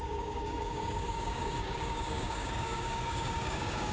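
A train running with a loud, steady rumble, and a sustained high tone held over it.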